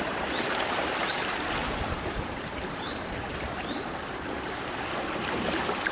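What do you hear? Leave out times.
Calm sea washing and trickling over rocks in shallow water at the shoreline, a steady, even wash of small waves.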